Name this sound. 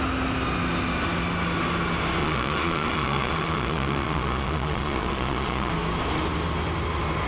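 diesel locomotive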